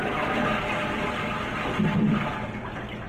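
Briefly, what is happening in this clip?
A toilet with a wall-mounted plastic cistern being flushed.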